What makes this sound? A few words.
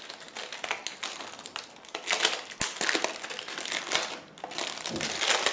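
plastic wrap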